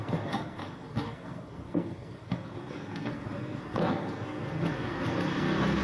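Scattered light clicks and knocks of hands working at the potentiometer knobs and nuts on a portable speaker's plastic control panel, with one sharper knock about three and a half seconds in.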